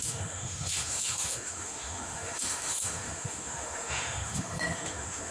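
Sharp metallic clicks and clinks, about seven, spread irregularly, from hands and tools handling the piston of a Honda Shine motorcycle engine during top-end reassembly, over a steady low background rumble.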